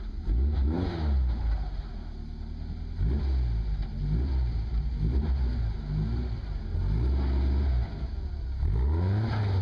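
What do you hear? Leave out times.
Lifted Toyota pickup's engine revving up and down repeatedly as the truck claws its way up a steep, muddy rut. There are several rising revs.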